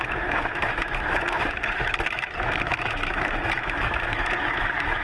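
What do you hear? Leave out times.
Mountain bike's knobbly front tyre rolling over loose gravel on a downhill trail: a steady crunching hiss with scattered clicks and knocks of stones and the bike rattling.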